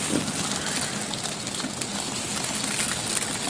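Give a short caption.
Hailstones crunching and clicking as a hand scoops up a pile of them from the ground, over a steady hiss.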